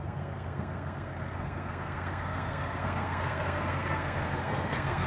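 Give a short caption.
Steady low machinery hum.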